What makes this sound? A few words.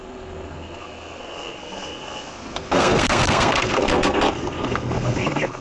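car crash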